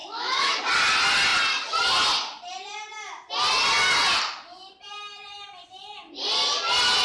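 A class of schoolchildren reciting in loud chorus, call-and-response: a single child's voice reads out a word or phrase and the whole group repeats it, three times, likely Odia phrases.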